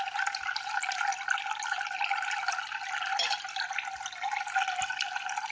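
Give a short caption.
Steady trickling and splashing of water from an external aquarium filter's return pipe into the tank.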